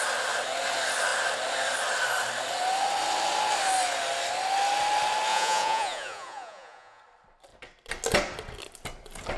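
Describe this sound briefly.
DeWalt sliding miter saw (chop saw) with an old blade cutting through a dry, dense black locust fence post.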